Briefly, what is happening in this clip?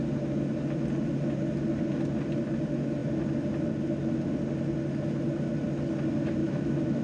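Cabin sound of a Boeing 737-700's CFM56-7B jet engines running steadily at low taxi power: a constant, unchanging hum with a thin steady whine above it.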